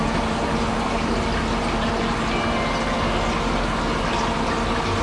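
Steady rushing background noise with a low, steady hum.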